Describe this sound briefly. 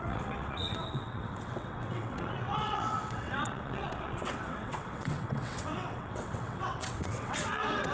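Indistinct low voices of people talking while walking, with footsteps thudding on a paved path.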